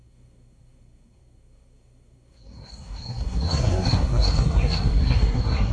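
A faint low hum, then an outdoor town ambience fading up about two and a half seconds in: a low rumble, birds chirping in quick falling notes, and a steady pulsing high-pitched trill.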